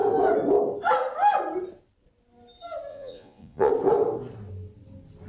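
Dogs barking in a shelter kennel area: a series of separate barks, loudest in the first two seconds and again about four seconds in.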